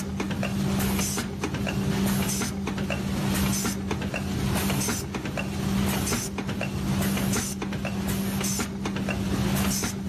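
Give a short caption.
Automatic aluminium foil container press running.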